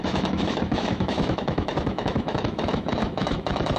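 Sustained rapid gunfire in a firefight: dense, overlapping shots coming many times a second without a break.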